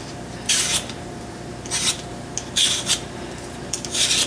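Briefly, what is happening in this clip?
Kitchen knife cutting raw potatoes on a cutting board.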